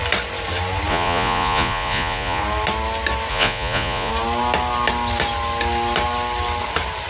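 A spatula scraping and clinking against a wok while minced pork is stir-fried, with sharp irregular clicks over a faint sizzle. Under it, a pitched droning sound wavers up and down in stretches of a second or two.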